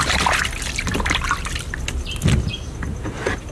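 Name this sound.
water pouring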